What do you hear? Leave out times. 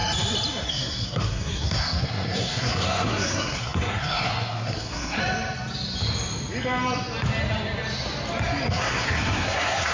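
Basketball bouncing on an indoor gym court in a large echoing hall, with players' and spectators' shouts.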